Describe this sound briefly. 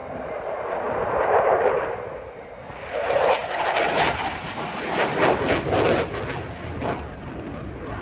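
Saab JAS 39 Gripen's single-engine turbofan roaring through a display pass.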